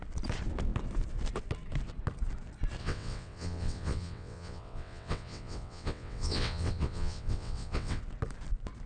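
Basketball dribbled fast on a hardwood gym floor in a between-the-legs, behind-the-back and freeze-dribble combo, a quick run of hard bounces. Two brief high sneaker squeaks, about six and a half seconds in and near the end.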